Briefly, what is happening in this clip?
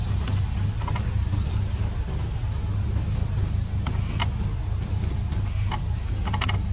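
Forest ambience.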